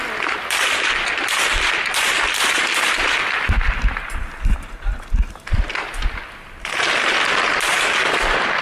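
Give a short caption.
Gunfire in close combat: scattered sharp shots and short bursts.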